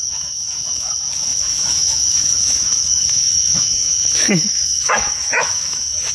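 Dogs play-fighting, giving short yelps and growl-like calls: one falling in pitch about four and a half seconds in, two more soon after, and a quick cluster near the end. A steady high buzz of crickets runs underneath.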